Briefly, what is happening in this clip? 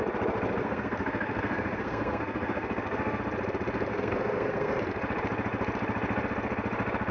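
KTM 640 Adventure's single-cylinder engine running steadily at low speed on a rough rocky track, under a steady rushing noise.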